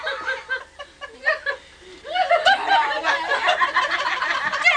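People laughing, quieter for a moment about a second in and building again from about two and a half seconds in.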